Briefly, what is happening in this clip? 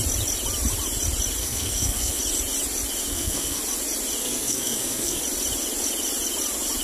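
Insects chirring in a steady, high, pulsing chorus.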